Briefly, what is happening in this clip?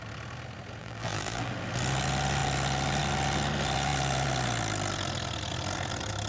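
Diesel engines of a Mahindra 475 DI tractor and a JCB 3DX backhoe loader revving hard under load as they strain to free a loaded trolley stuck in mud.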